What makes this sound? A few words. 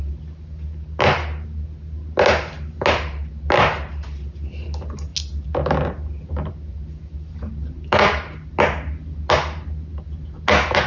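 pop-it toy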